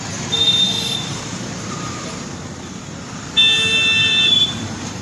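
Car horn honking twice over steady traffic noise: a short toot about half a second in, then a longer, louder honk about three and a half seconds in.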